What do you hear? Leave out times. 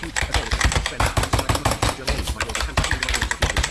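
Typing on a computer keyboard: a fast, irregular stream of key clicks.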